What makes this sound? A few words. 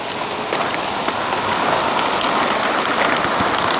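insect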